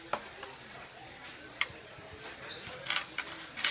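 Objects handled at a dining table: a few sharp single clicks, then two louder clattering bursts, one about three seconds in and the loudest just before the end, over a low murmur of diners.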